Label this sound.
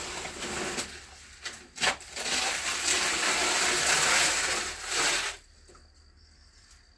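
elephant feeding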